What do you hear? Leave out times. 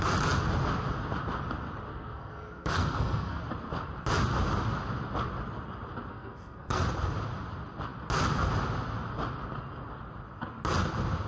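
Aerial firework shells bursting in a display.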